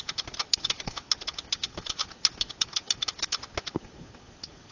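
Typing on a computer keyboard: a fast, even run of keystrokes, about ten a second, that stops about four seconds in.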